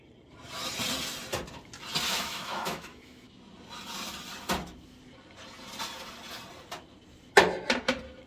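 Stainless-steel mesh dehydrator trays sliding into the rack slots of a Cosori food dehydrator: several scraping swishes, a knock about halfway through, and a loud burst of metal clattering near the end as a tray seats.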